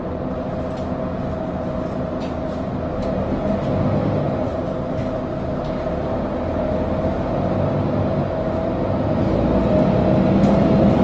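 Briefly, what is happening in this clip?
Mercedes-Benz O530G Citaro articulated bus heard from inside on the move: its engine and drivetrain run with a steady whine over road rumble.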